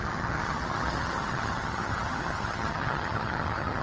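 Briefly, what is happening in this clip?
Steady, even hum of distant road traffic, with a faint low drone underneath.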